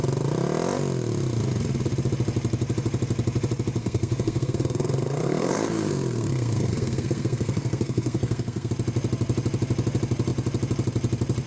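Suzuki GSX-R150's single-cylinder engine running through a NOBI Neo SS aftermarket muffler that is fitted with a restrictive dB killer, the fix for its stutter ('brebet') at around 2000 rpm. The engine idles steadily and is briefly revved twice, about half a second in and again about five and a half seconds in, with a mellow ('adem') note. The sound cuts off near the end.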